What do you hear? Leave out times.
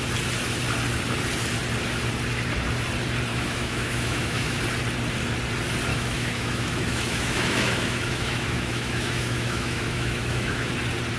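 Steaks sizzling on a gas grill, with fat dripping into the burner flames, over a steady low hum.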